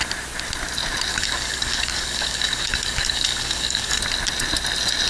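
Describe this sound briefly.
Cyclocross bike riding along a dirt and gravel path: tyres rolling, with many scattered clicks and rattles from the bike and a faint high steady whir through most of it.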